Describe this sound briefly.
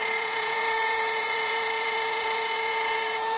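DeWalt plunge router with a 1/4-inch straight bit running at full speed, cutting a 3-inch circle through American chestnut on a circle jig.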